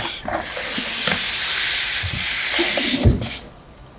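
Packaging rustling and sliding for about three and a half seconds as the foam-packed monitor is pulled out of its cardboard box, with a dull thump near the end.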